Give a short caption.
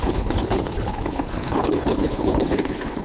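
Electric mountain bike running down a rough trail.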